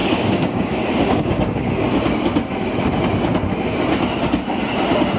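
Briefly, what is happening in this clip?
A level-crossing alarm rings in two alternating notes. A KRL Commuterline electric train sounds two long horn blasts.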